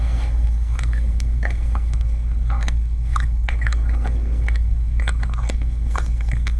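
Scattered light clicks and taps from a spray bottle being handled close to the microphone, irregular and a few each second.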